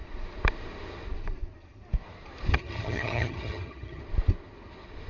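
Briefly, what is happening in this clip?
A BMX bike racing down a dirt track: wind rushing over the microphone and tyres rumbling on the dirt, with several sharp knocks as the bike hits bumps and lands.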